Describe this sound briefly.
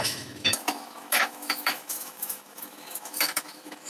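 Utensil clinking and scraping against a kadai (wok) as fried eggplant slices are lifted out one by one: irregular sharp clinks and taps throughout.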